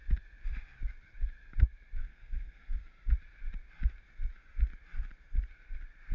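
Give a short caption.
Running footfalls on pavement.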